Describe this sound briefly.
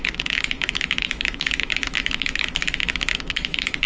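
Fast, continuous typing on a Bubble75 prototype mechanical keyboard with Pinoko switches and EVA foam dampening: a dense stream of keystroke clacks.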